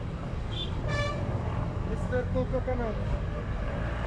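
A vehicle horn sounds once, briefly, about a second in, over a steady rumble of road traffic.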